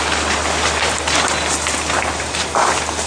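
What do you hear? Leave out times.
Footsteps: irregular short steps.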